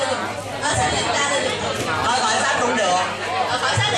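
Many people talking at once in a room: overlapping chatter of an audience.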